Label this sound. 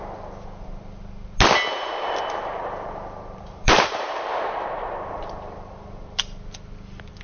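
revolver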